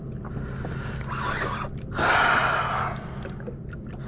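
A person's heavy breaths: a short breath about a second in, then a longer, louder gasp about two seconds in.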